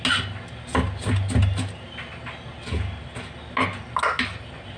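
Kitchen knife chopping tomatoes on a thick wooden chopping block: about seven irregular knocks of the blade striking the wood, each with a low thud.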